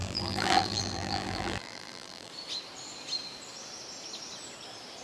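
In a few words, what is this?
bird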